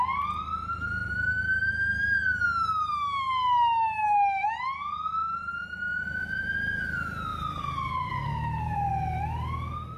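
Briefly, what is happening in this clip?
Ambulance siren in wail mode: a tone that rises quickly.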